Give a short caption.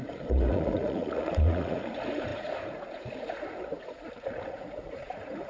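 Swimming-pool water heard underwater through a GoPro's housing: muffled churning and sloshing stirred up by swimmers.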